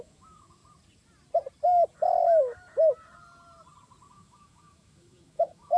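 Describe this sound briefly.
Spotted dove cooing.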